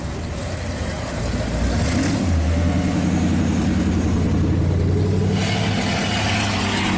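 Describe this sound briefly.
Engines of old custom cars running with a low, steady rumble as they cruise slowly past one after another.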